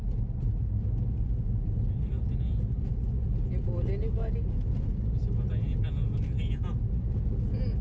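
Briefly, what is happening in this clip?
Steady low road and engine rumble of a moving car, heard from inside the cabin.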